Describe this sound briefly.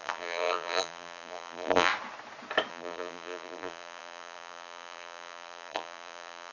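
Metal clinks and knocks from a Saito FA170R3 crankcase being handled in a small arbor press while its bearings are installed.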